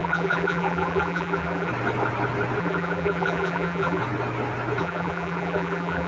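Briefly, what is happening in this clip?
Low-level background room tone picked up by a computer microphone: a steady low hum under faint, indistinct flickering noise, with no clear speech.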